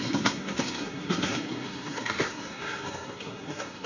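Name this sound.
steam train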